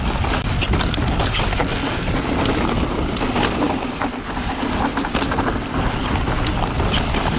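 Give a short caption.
Mountain bike descending a steep, rough downhill trail: wind rumbling on the action camera's microphone, with the tyres on dirt and rock and the bike rattling in many small knocks.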